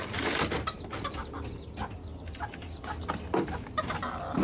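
Chickens clucking, with a short rustle near the start and two sharp knocks about three and a half and four and a half seconds in.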